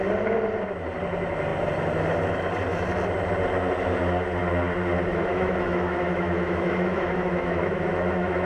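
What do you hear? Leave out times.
DJI Phantom quadcopter's four electric motors and propellers whining steadily, heard close up from the GoPro mounted on the drone.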